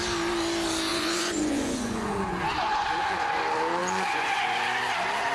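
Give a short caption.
Drift cars sliding in tandem: engines held at high revs with tyres screeching constantly.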